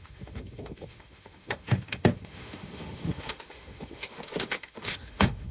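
Aluminium diamond-plate truck toolbox being opened and handled: a string of irregular metal clanks and knocks, the loudest about five seconds in.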